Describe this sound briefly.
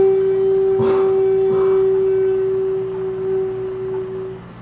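Jinashi shakuhachi (Japanese bamboo flute) holding one long note.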